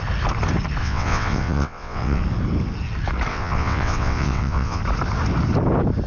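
Downhill mountain bike (Specialized Demo) rattling and clattering over a rough trail, with rapid knocks from tyres and frame on roots and ground over a heavy low rumble. The noise drops briefly about one and a half seconds in.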